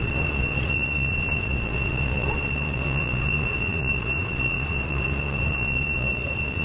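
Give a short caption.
Double-stack intermodal freight train rolling past.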